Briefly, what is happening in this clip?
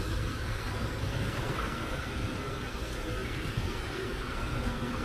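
Miniature railway train running along the track: a steady low rumble with scattered light clicks.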